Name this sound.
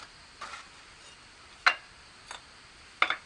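clinking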